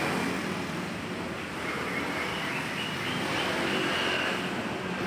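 Steady motor-traffic noise, a continuous rumble with a faint wavering whine above it.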